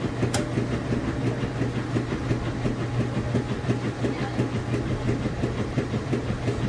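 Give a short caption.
Washing machines running: a steady low hum with a fast, even mechanical clatter.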